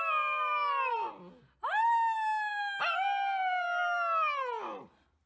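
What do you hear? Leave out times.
A husky-type puppy howling.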